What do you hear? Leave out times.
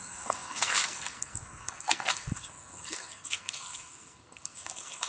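Shallow pond water splashing and sloshing in irregular surges, with scattered small knocks, as someone wades at the muddy edge.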